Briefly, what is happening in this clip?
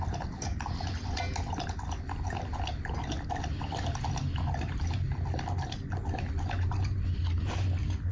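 Dog lapping water from a stainless steel bowl.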